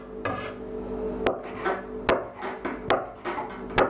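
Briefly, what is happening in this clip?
Metal bench scraper chopping strips of struffoli dough into small squares on a wooden table.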